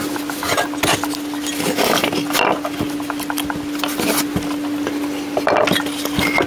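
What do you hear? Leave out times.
Irregular knocks and clatter of wooden blocks and a heavy microwave oven transformer being handled and set down on a wooden workbench, over a steady faint hum.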